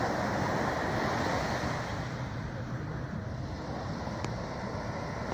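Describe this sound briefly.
Small sea waves breaking and washing up a sandy beach.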